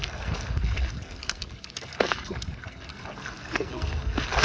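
Wind rumbling on the microphone over water lapping at a jetty, with a few small knocks. A louder rush of noise starts near the end.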